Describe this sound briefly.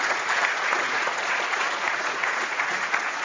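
Audience applauding, a steady dense clapping that holds at an even level.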